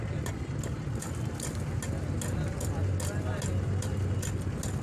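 Metal hammer tapping the back of a knife blade set into a block of ice, splitting it: sharp, evenly paced strikes about two and a half a second, over a steady low hum.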